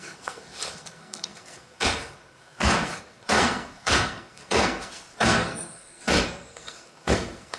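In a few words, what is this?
cupboard door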